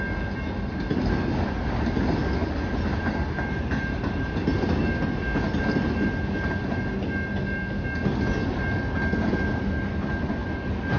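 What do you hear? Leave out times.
Freight train of autorack cars rolling steadily through a road crossing: continuous rumble and clatter of wheels over the rails.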